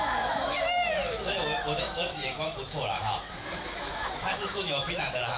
南寮村, Lüdao Township - In the street
In the street
Lyudao Township, Taitung County, Taiwan, 30 October